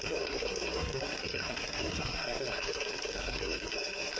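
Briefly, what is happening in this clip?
A motor's steady whine, several held tones at once, over an uneven low rumble that swells and fades.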